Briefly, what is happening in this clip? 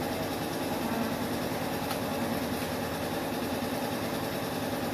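A nearby engine running steadily at idle: an even, low drone that does not change.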